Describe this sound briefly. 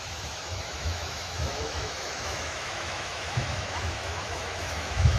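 Gusts of wind rumbling on a phone microphone at irregular intervals, over a steady outdoor hiss.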